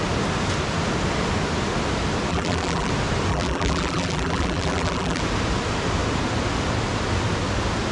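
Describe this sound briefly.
Rushing river water: a steady, unbroken rush of fast-flowing water.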